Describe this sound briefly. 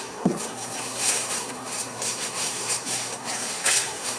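A wooden stick scraping softened, stripped paint off a metal stand base in many short strokes.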